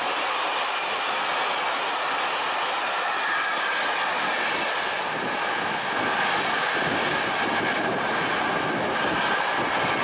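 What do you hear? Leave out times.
Freight train of mixed wagons (stake flat wagons, car carriers, tank and open wagons) rolling past.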